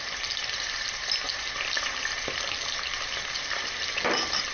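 Onions and garlic frying in oil in an open stainless pressure cooker pot, a steady crackling sizzle. A single sharp clack comes about four seconds in.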